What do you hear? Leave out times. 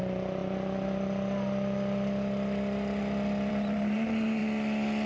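Diesel pulling truck's engine under full load down the pulling track.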